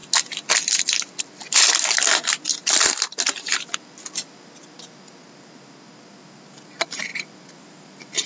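Foil trading-card pack wrapper torn open and crinkled: a dense run of crackling for about four seconds. After that it is mostly quiet, with two brief rustles as the cards are slid apart near the end.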